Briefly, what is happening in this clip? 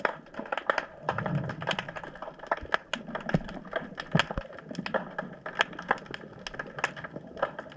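Underwater crackling from snapping shrimp: a dense, irregular patter of sharp clicks that never stops.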